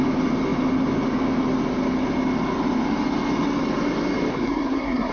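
Steady machine hum: a constant low drone with a faint high whine above it, unchanging throughout.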